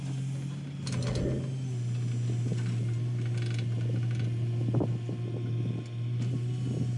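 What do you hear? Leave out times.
L&T-Komatsu crawler excavator's diesel engine running steadily under load while it loads a tipper truck, with scattered clanks and knocks from the bucket and from earth dropping into the steel truck bed.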